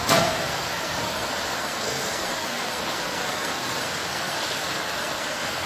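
Steady hiss of rain and wind in a storm, with one sharp knock about half a second in.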